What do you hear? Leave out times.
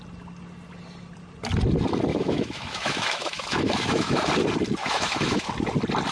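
Irregular splashing and sloshing of muddy water as hands grope through a shallow puddle.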